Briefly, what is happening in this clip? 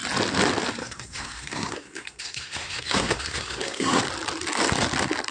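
Plastic packaging crinkling and rustling in irregular crackles as hands open a plastic courier mailer and handle the clear plastic bag inside.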